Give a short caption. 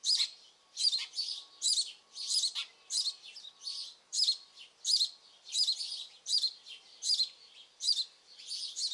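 House sparrows chirping at a nest box while an adult feeds its nestlings.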